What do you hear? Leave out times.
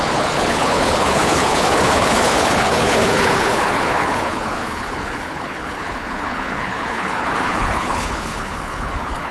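Cars passing one after another on a wet road, each a swell of tyre hiss that rises and fades away.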